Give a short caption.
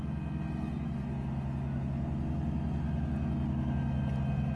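Compact tractor engine running steadily as the tractor moves slowly across grass.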